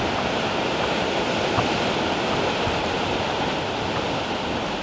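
Steady outdoor ambience: an even rushing noise with a few faint small ticks.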